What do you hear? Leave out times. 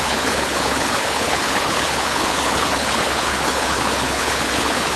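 Steady rush of white water from a mountain stream tumbling over rocks.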